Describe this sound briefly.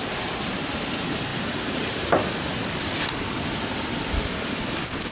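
Insects chirring steadily in one unbroken high-pitched tone.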